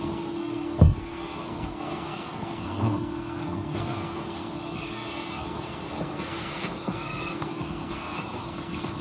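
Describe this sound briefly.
Car wash vacuum sucking through its hose inside a car while cleaning the floor: a steady hum, with a few sharp knocks of the nozzle against the car.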